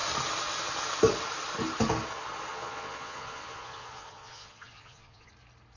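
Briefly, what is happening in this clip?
Pork neck bones dropping into a hot stainless steel pan and sizzling loudly, with two knocks as pieces land. After a quiet stretch the meat sizzles steadily as it sears, and later the sizzle crackles and pops as chopped onion is stirred in with a spatula.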